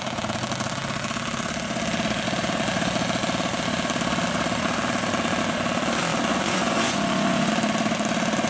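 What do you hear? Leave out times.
Loud drag-racing car engines running.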